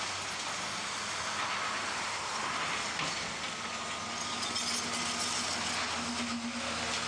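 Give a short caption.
Hydraulic excavator running steadily as it tears down a brick building.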